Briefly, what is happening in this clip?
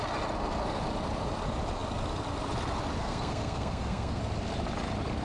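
A motor engine running steadily: a continuous low drone with a steady hum under a noisy wash.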